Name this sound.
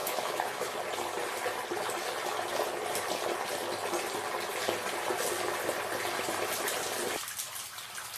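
running water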